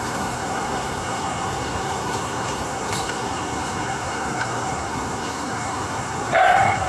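A dog gives a single short bark about two-thirds of the way in, over a faint, steady outdoor background.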